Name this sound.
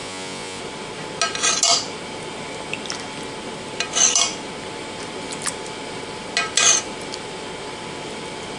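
spoon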